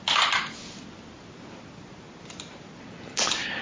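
Clicks from a computer keyboard and mouse: a short cluster of clicks near the start, two faint ticks partway through, and one sharper click near the end.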